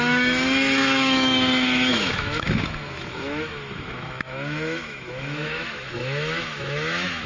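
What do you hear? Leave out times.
Arctic Cat Turbo snowmobile engine revving up and down over and over as the throttle is worked.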